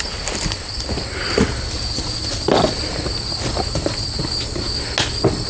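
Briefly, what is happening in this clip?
Steady high buzzing of an insect chorus, crickets, in late-summer grass, with a few scattered clicks and knocks of handling or footsteps.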